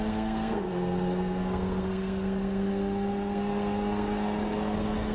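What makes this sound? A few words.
race car engine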